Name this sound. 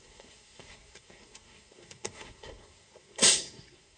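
drum kit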